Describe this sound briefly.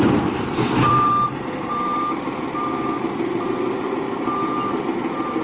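CCC LET2 front-loader garbage truck running at idle.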